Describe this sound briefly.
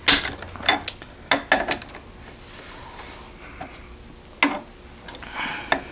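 Barrel nut wrench on an AR-15 barrel nut as the nut is tightened onto the upper receiver: irregular sharp metal clicks and knocks.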